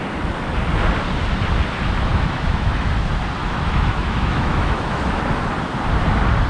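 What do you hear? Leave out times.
Wind buffeting the microphone over the wash of surf on a sandy beach.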